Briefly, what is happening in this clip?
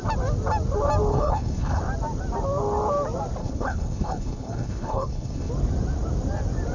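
Sandhill cranes calling.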